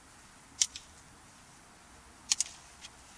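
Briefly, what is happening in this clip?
Training jian (Chinese straight swords) clacking together in sparring.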